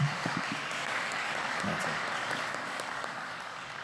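Audience applauding, the clapping rising quickly at the start and then slowly dying away.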